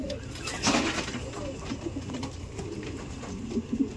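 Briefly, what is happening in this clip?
Domestic pigeons cooing in a cage.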